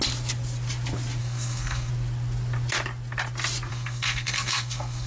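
Sheet-metal belt guard of an air compressor being lifted off and handled, giving a few sharp metal clanks and knocks, the loudest near the end, over a steady low hum.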